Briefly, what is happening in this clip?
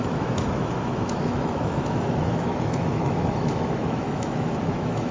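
Steady road and engine noise heard inside a vehicle's cabin while driving at highway speed.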